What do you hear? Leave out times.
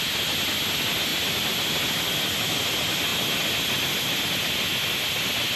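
Dry ice blasting nozzle running: a loud, steady hiss of compressed air and dry ice pellets scouring limescale off a metal tread plate.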